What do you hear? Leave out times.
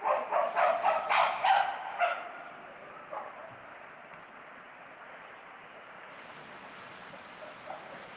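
Chimpanzees calling.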